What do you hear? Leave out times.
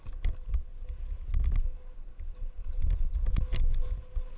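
Mountain bike descending a rough dirt trail, heard from a helmet camera: gusty wind noise on the microphone, with frequent knocks and rattles from the bike over bumps and a faint steady whine underneath.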